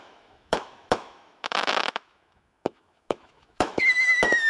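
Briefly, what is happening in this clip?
The 'Say What???' consumer fireworks cake firing a sequence of shots.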